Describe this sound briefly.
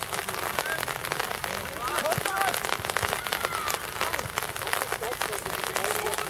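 Steady rain pattering close to the microphone, with distant voices calling out and two sharp knocks.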